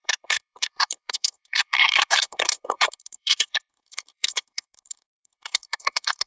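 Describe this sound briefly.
Intermittent metallic clicks, rattles and scrapes of a chainsaw's guide bar and chain being handled and fitted onto a Husqvarna 372XP powerhead.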